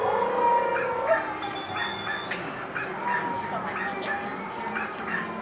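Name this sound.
voice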